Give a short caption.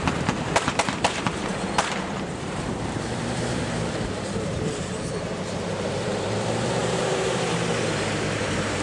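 WWII-era military jeeps and a truck driving past close by, one after another. Their engines run at low speed and rise and fall in pitch as each vehicle pulls through and away.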